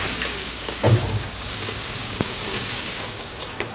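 Dry hay rustling as it is handled and tossed to the animals, with a soft thump about a second in.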